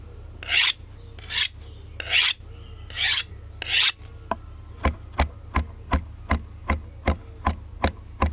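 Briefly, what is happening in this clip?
Five short rasping scrapes.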